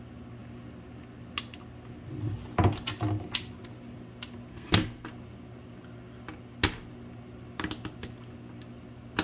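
Scattered clicks and knocks of small hardware being handled on a workbench: a bolt, spacer and push nut being fitted through a plastic skid plate panel. A steady low hum runs underneath.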